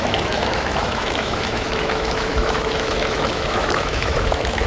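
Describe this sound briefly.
Steady splashing of running water.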